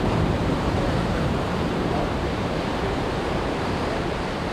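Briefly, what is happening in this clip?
Pacific surf breaking and washing over the boulders of a rock jetty, a steady rushing wash of water.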